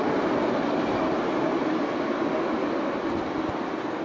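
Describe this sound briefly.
A tram rolling past close by on a curve, steel wheels on rails.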